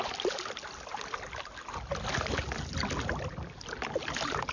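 Canoe being paddled across open lake water: paddles splashing and water running along the hull, with a low rumble coming in about one and a half seconds in.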